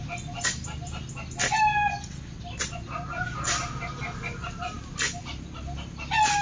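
Grass and weeds being cut by hand with a blade: sharp swishing strokes through the vegetation, about one a second, with no motor. A bird gives two short calls, one about two seconds in and one near the end.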